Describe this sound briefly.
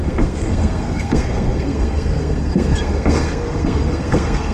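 Train rolling along the track: a steady rumble dotted with clicks and knocks of the wheels over rail joints.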